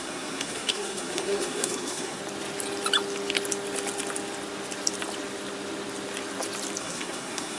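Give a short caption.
Small dogs taking treats from a hand, licking and chewing with faint scattered clicks and smacks, over a steady low hum.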